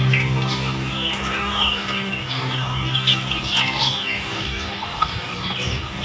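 Small birds chirping and calling repeatedly, with a steady low hum that fades out about three and a half seconds in.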